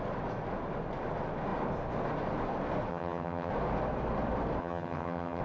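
Heavy rain pouring down, a steady dense hiss with no breaks.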